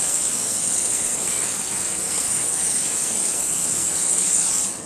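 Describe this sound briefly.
Airbrush hissing steadily as it sprays paint.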